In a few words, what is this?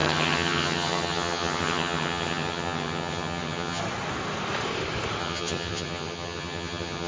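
car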